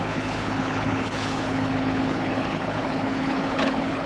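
Heavy truck's diesel engine idling with a steady hum, with a couple of faint clanks about one and a half seconds in and again near the end.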